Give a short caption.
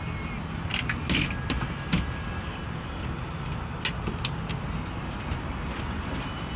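A boat's cabin door being opened by hand: a few scattered knocks and clicks as the door panel is unlatched and folded back, over a steady low hum.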